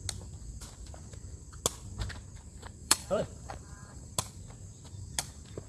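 Takraw ball being kicked around a circle of players: a series of sharp strikes about a second or so apart, the loudest near the middle.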